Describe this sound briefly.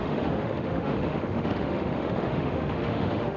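Wind rushing over the microphone of a camera on a moving vehicle, with road and running noise beneath it: a steady, even rush with no distinct engine note.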